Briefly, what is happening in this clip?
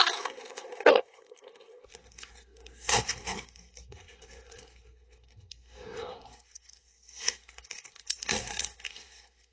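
Paper wrappers of adhesive bandages being peeled and torn open and crinkled by hand, in irregular bursts of rustling with short pauses and a few sharp clicks.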